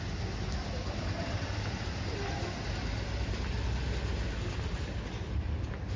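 Steady low rumble of outdoor city background noise, with no single event standing out.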